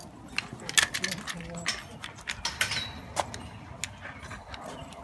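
Irregular clicks and rattles of a dog leash's metal clip and plastic retractable-leash handle as the leash is unclipped from a harness.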